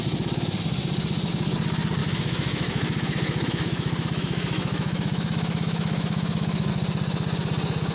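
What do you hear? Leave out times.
A riding lawn mower's engine running steadily under load as the mower drives through deep water, with water churning around its tires.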